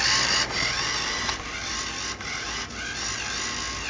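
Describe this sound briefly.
Motorized spinning cat toy running, its electric motor and gears whirring and clattering steadily as the wire wand swings the ball around.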